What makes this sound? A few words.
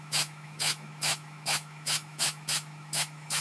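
spray paint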